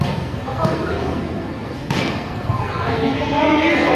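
A volleyball struck hard by players' hands and arms during a rally: three sharp slaps, a moment in, near one second and at about two seconds, the last the loudest. Spectators' voices run underneath and grow louder and higher toward the end.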